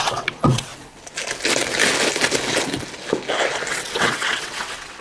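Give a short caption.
Bubble wrap and cardboard box flaps rustling and crinkling as a shipping box is opened by hand and the bubble wrap is lifted out.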